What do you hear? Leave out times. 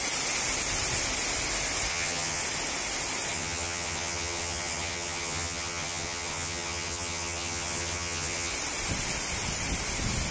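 Heavy rain falling steadily, a dense even hiss with no pauses.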